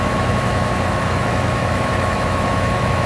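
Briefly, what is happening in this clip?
Heavy asphalt paving machinery running steadily: a constant diesel engine rumble under a broad hiss. A thin steady whine comes up in the latter part.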